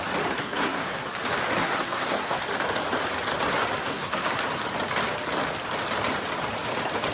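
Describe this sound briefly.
Heavy hail pelting a pickup truck, plastic wheelie bins and the ground: a dense, steady clatter of countless small ice impacts that does not let up.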